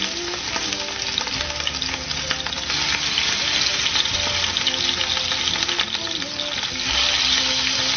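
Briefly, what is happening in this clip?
Salmon fillets frying skin-side down in hot oil in a non-stick frying pan: a steady sizzle that starts suddenly as the first fillet goes into the oil.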